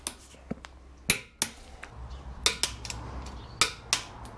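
Sharp metallic clinks and knocks of hand tools against steel suspension parts, about eight at irregular intervals, as a bolt is worked into a motorcycle's rear shock linkage.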